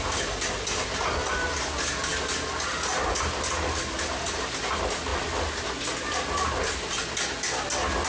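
Potatoes frying in a stainless sauté pan, crackling and sizzling in many small irregular pops, over a low steady hum.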